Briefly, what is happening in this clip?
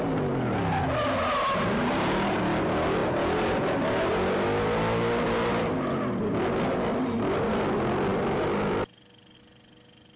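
Drift car engine revving hard up and down while its rear tyres squeal and skid.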